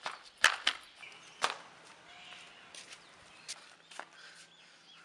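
Footsteps of a person in flip-flops hurrying and then walking on a concrete rooftop: a series of sharp slaps, the two loudest about a second apart near the start, the rest softer and more spaced.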